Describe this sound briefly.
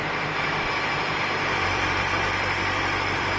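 Volvo BM EL70 backhoe loader's diesel engine running steadily as the backhoe arm digs.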